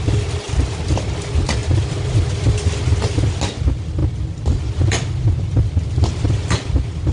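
Steady low rumble of wind buffeting the microphone, with a handful of sharp knocks scattered through, the loudest about a second and a half apart in the middle.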